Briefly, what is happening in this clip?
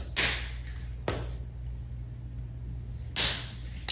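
Fidget toys being put down and moved about on a foam board by hand.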